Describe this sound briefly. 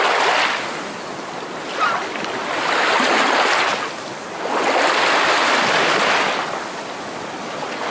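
Ocean surf.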